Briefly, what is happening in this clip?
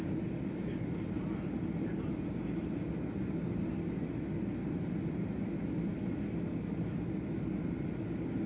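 Steady cabin noise of a Boeing 767 airliner in flight: the even drone of its jet engines and rushing air, heard from inside the passenger cabin.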